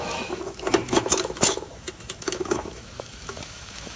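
Paella sizzling and crackling in a pot over the fire as its metal lid is lifted off with tongs, with a cluster of sharp clinks about a second in; the rice is crisping and charring on the bottom of the pot.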